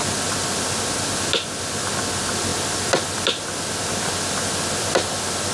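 Four sharp computer mouse clicks, the middle two close together, over a steady background hiss.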